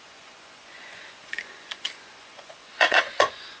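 Handling of a clear acrylic stamp block and a chipboard disc on a craft mat: a few faint rustles and ticks, then a quick run of sharp hard clacks about three seconds in as the stamp is lifted off and the board picked up.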